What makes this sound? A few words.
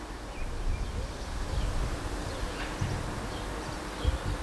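birds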